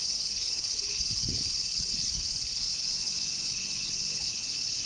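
A dense insect chorus chirring steadily in a high, even buzz, with a couple of short low thuds about one and a half and two seconds in.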